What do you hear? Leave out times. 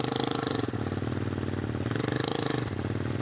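Snow bike engine idling steadily, with several brief louder surges as the throttle is blipped.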